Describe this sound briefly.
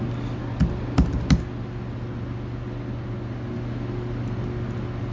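Computer keyboard and mouse clicks.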